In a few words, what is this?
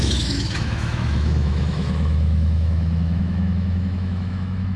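truck engine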